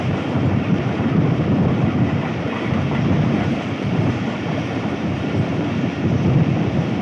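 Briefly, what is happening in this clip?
Pakistan Railways passenger coach running at speed: a steady, loud noise of wheels on the rails, heard from the coach's open doorway.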